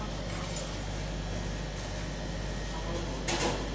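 Steel spatula scraping along a frozen ice cream sheet on a cold plate as it rolls the ice cream up, over a steady low hum; one louder scrape comes about three and a half seconds in.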